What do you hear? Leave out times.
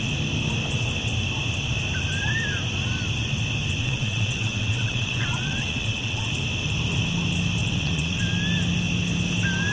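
Evening insect chorus, a steady high-pitched trilling, with scattered short bird calls over it and a low steady hum underneath.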